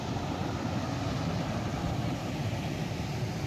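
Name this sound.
waterfall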